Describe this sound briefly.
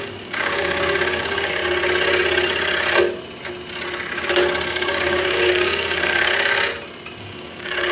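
Pégas 21-inch scroll saw running, its reciprocating blade cutting small pieces off a thin wooden board.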